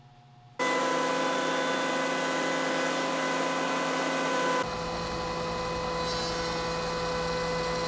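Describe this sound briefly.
Spindle shaper with a power feeder running steadily while a board is fed past the cutter, a loud machine whine with several held tones.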